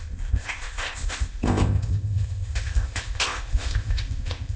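Padded mail envelopes and plastic card holders being handled on a table: repeated rustling and crinkling, with a dull thump a little under two seconds in, over a steady low hum.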